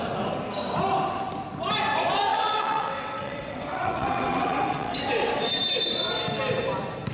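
Basketball bouncing on a sports-hall court floor, with players' voices calling out over it, all ringing in a reverberant hall.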